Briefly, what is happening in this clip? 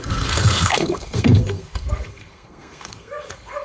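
A small die-cast toy car splashing into a pool of water.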